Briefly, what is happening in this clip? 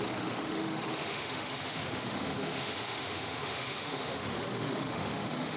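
A strong water jet from a hose fitting fed through a 25 psi pressure regulator splashes into an overflowing plastic bucket and a stainless steel sink with a steady rush.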